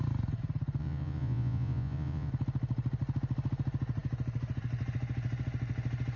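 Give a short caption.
Triumph Scrambler 400 X's 398 cc single-cylinder engine idling through its stainless-steel double-barrel silencer, with evenly spaced exhaust pulses.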